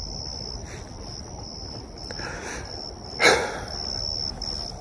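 Crickets trilling steadily, a high pulsing tone, with a short louder breathy noise about three and a half seconds in.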